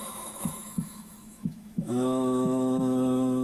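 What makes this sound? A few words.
heartbeat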